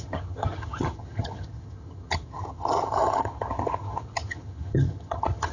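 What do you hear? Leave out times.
A 2017 Topps Gold Label cardboard box of trading cards being torn open and its packs pulled out: crackling wrapper and tearing cardboard.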